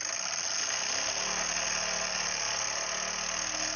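Wilesco D101 toy steam engine running fast and steadily, a rapid chuff over a steam hiss, while its retrofitted aquarium-type regulating valve is worked by hand. A steady hum joins about a second in.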